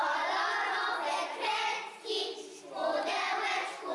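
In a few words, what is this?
children singing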